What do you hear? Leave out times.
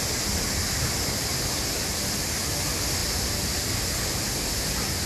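Waterfall pouring over rocks into a pond.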